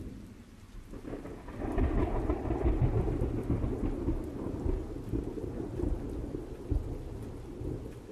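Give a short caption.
Rain falling with thunder rumbling through it.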